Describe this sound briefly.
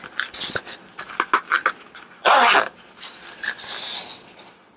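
Zipper on a neoprene cable sleeve being pulled shut over bundled cables, quiet, with small clicks and handling rustle of the foam sleeve.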